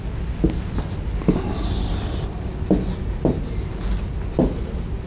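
Stylus writing on an interactive touchscreen whiteboard: about six light taps as the pen touches the screen, with a brief scratchy stroke about one and a half seconds in.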